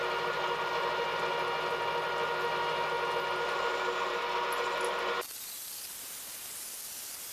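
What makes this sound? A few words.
milling machine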